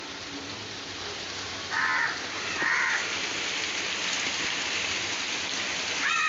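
Crow cawing: three short, harsh caws, two close together about two seconds in and one near the end, over a soft steady hiss.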